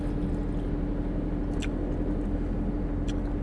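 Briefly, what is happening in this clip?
Steady hum of a car idling, heard from inside the cabin, with one constant tone over a low rumble. A few short clicks and rustles from a plastic bag of fried tofu and from eating.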